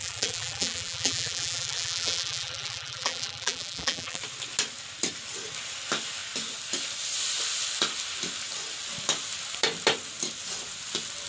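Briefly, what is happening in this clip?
Egg bhurji frying in a wok with a steady sizzle, while a spatula stirs it and scrapes and clicks against the pan many times.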